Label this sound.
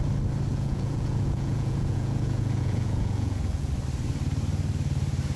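motorized tow unit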